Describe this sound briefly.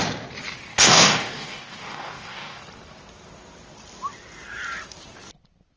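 Three shotgun shots at ducks.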